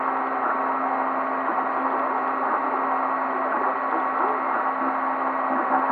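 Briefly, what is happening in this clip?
3D printer running a print: a steady fan hum, with short, shifting motor tones as the print head moves.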